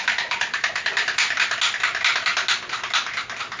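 Small plastic bottle of Createx Illustration yellow airbrush paint being shaken, giving a rapid, irregular clicking rattle.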